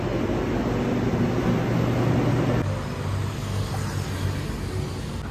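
Elevated metro train (Bangkok BTS Skytrain) standing at the platform: a steady low hum of the train's equipment under general station noise. About three seconds in it changes abruptly to the steady noise of city road traffic.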